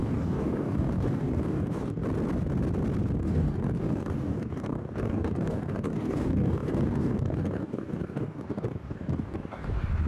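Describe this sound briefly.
Car driving at speed: steady road and wind noise, with wind buffeting the microphone.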